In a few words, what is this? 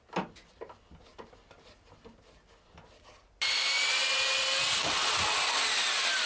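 mallet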